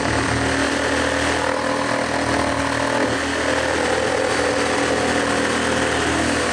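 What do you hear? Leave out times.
Reciprocating saw with a bi-metal blade for nail-embedded wood, cutting through softwood timber that holds floorboard nails.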